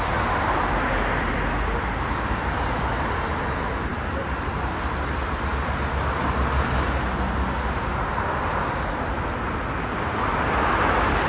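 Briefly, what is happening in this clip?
Busy city-street traffic noise: a steady wash of passing cars with a low engine rumble.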